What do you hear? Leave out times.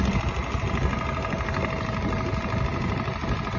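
Boat's outboard motor idling steadily, a constant hum over a low rumble of wind and water.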